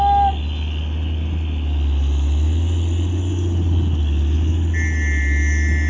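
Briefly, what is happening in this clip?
A motor running steadily with a low hum.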